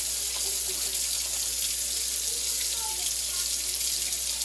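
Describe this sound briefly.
Kitchen faucet running steadily into a stainless steel sink while soapy shoelaces are rubbed by hand under the stream.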